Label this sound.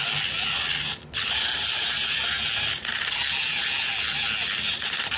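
toy mechanism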